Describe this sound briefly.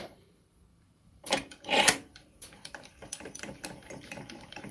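Steel rod clinking against the mini lathe tailstock.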